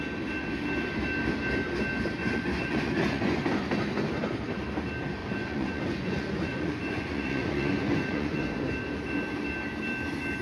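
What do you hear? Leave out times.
A BNSF mixed freight train's cars (tank cars, gondolas, centerbeam lumber cars) rolling past close by: a steady rumble with wheels clattering over the rail joints.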